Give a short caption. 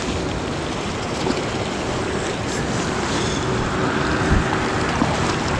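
Steady rushing of a fast river running over rocks.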